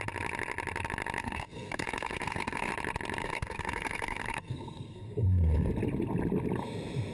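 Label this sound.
hydraulic breaker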